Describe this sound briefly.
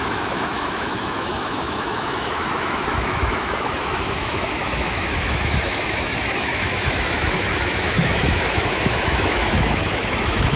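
Overflow water from a lake at very high level rushing over a low dam spillway and down a small outflow stream: a steady rushing noise that grows louder.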